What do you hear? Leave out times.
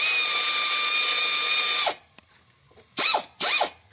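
Pneumatic air ratchet loosening a small bolt on the EGR cooler.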